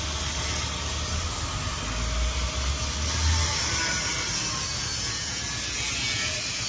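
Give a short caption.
Power cutter, most likely an angle grinder's cutting disc, slicing through a motorcycle exhaust pipe with a steady grinding rasp.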